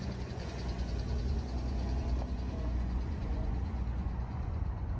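Jeep Wrangler engine running steadily at low revs as the Jeep crawls slowly past close by.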